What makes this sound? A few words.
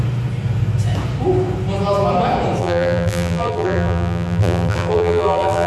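speech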